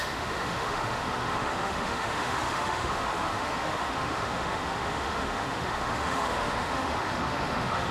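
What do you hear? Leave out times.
Diesel railcar engine running steadily as the train pulls out.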